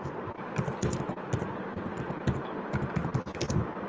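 Typing on a computer keyboard: an uneven run of keystroke clicks, bunched in short flurries, over a steady background hiss.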